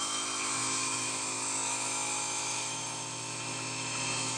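Table saw running with its blade cutting a stopped slot into a plywood blank: a steady, even hum with a hiss that eases off slightly near the end.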